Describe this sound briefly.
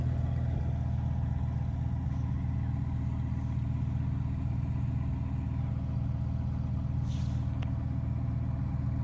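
Exotic sports car engine running steadily.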